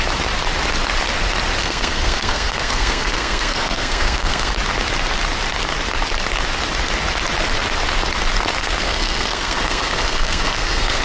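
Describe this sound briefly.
Steady rain falling on leaves, with many individual drops ticking throughout.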